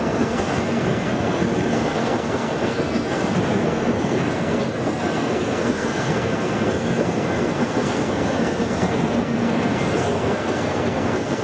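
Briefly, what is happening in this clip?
A freight train of autorack cars rolling past, the steady noise of steel wheels running on the rails.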